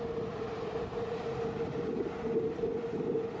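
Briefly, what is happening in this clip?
Muddy flash-flood torrent rushing over the ground: a steady, loud rush of water with a constant hum mixed in.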